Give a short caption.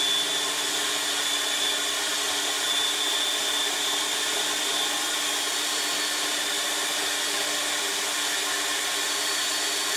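Food processor motor running steadily at full speed, blade churning frozen bananas, with a constant high whine over the motor's noise.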